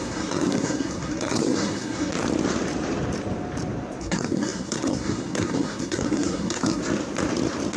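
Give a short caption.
Fireworks going off.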